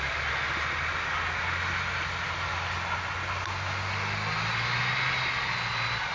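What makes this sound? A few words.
truck engine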